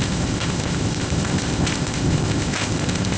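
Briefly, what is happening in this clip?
Log fire crackling in a fireplace: irregular sharp pops and snaps over a steady low rumble of flame, with a few louder pops.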